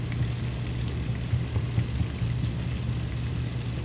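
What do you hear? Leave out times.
N-scale model freight train of tank cars rolling along the track: a steady low hum with light, irregular clicking from the wheels on the rails.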